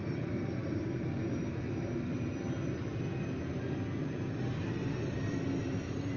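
Robinson R66 helicopter's Rolls-Royce RR300 turbine engine and rotor running on the ground just after startup, heard inside the cabin: a steady turbine whine over dense engine and rotor noise.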